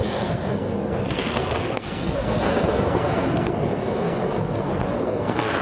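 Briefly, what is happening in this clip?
Skateboard wheels rolling and carving through a bowl, a steady rumbling roar that swells and fades as the board moves.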